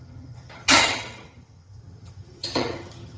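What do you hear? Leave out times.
Kitchen clatter at the stove.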